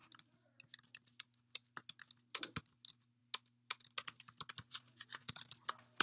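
Typing on a computer keyboard: quick, irregular keystrokes entering an email address and then a password into a login form, with one louder keystroke just before the typing stops near the end. A faint steady low hum runs underneath.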